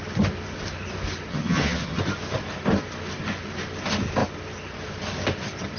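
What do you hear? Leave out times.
Bed being made: faint rustling of bedding with a few short knocks and thumps.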